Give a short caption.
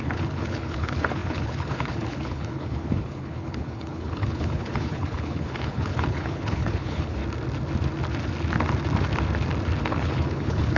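Wind rushing over the microphone and tyre rumble from a moving bicycle.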